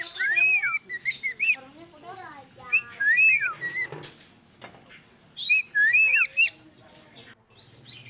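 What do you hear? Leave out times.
Cockatiels chirping: short arching chirps repeated in quick clusters of two to four, with a few bursts of rustling and one sharp knock.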